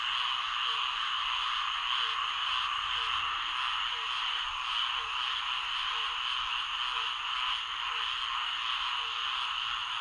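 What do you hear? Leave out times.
Florida swamp ambience: a dense, steady chorus of frogs.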